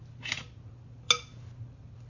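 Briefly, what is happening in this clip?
Brief rustles and soft pats of sticky dough being patted into patties on parchment paper on a metal baking sheet, in two spells.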